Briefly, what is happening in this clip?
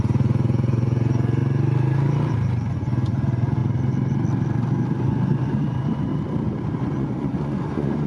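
A vehicle engine.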